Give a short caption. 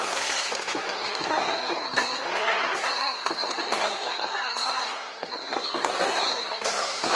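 New Year's Eve fireworks going off all around: many firecrackers and shells banging and crackling in quick succession.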